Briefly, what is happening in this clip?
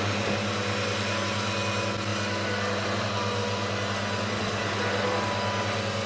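Caterpillar tracked hydraulic excavator working.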